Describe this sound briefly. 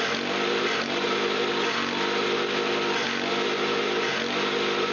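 Small engine driving a forage chopper (chaff cutter) as green leafy fodder is fed through and cut. It runs steadily and loud, its note wavering slightly over and over as it takes the load.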